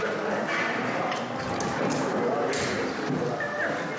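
Climbing-hall background: faint, distant voices with scattered sharp knocks and clicks.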